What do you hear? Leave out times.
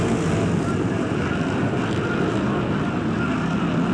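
Several BriSCA F1 stock cars' V8 engines racing together, loud and continuous, the engine notes rising and falling as the cars accelerate out of the bends and pass the stands.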